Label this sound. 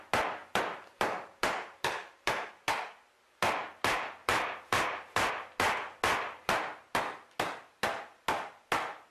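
hammer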